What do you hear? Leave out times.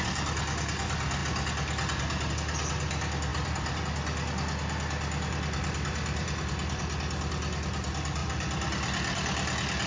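An engine running steadily with a low hum.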